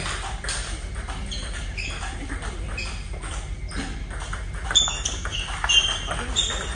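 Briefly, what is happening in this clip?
Table tennis balls clicking sharply off paddles and the table, each hit with a short high ping.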